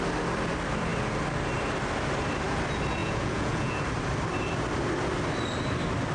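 Steady street traffic noise, a dense even rumble, with a few faint short high beeps.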